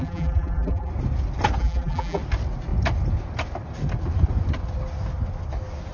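A string of sharp clicks and knocks as a motorhome's cab door is opened and a man climbs down out of the cab, over a low rumble.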